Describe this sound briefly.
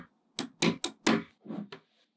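Small magnetic balls clicking and snapping together in quick clusters of sharp clicks as strips and panels of them are joined and pulled apart by hand.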